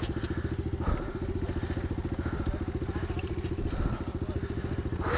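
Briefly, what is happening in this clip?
Small dirt bike engines idling steadily at a fast, even putter, with no revving.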